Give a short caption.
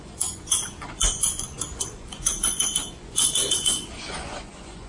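Irregular light clicks and crackles from a cardboard collectible-wand box being handled and turned in the hands, coming in small clusters.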